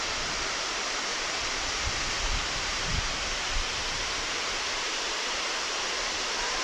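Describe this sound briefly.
Large waterfall rushing steadily, a wide curtain of water falling down a cliff into a pool.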